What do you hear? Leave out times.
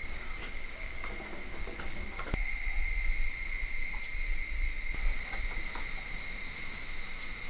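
Steady high-pitched insect trilling over a low rumble.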